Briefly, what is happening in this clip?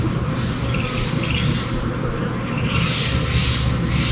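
Wild birds calling.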